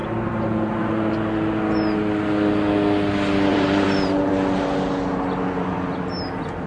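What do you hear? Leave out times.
An airplane passing over.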